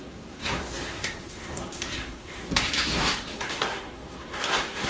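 Rustling of an artificial pine wreath's branches as it is lifted and handled, in a few short, irregular bursts, with a sharper knock near the end.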